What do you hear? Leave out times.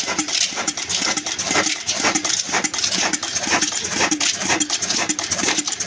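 Old black stationary diesel engine running steadily, with a fast, even metallic clatter.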